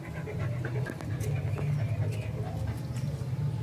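A dog panting steadily in the heat, with a couple of sharp clicks about a second in.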